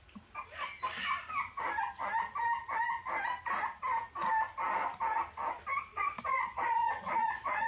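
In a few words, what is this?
animal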